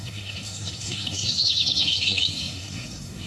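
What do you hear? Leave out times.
Birdsong.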